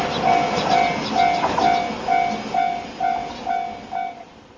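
Japanese level-crossing warning bell ringing about twice a second and stopping about four seconds in, over the fading rumble and rail clicks of a departing JR Kyushu 303 series electric train. The sound fades out near the end.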